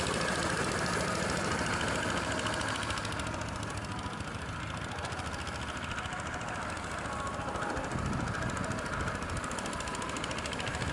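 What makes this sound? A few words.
go-kart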